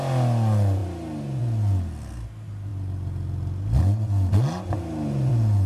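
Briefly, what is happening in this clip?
BMW 330i's N52 inline-six through an Active Autoworke Signature muffler-replacement exhaust, warm-started. The starter cranks briefly.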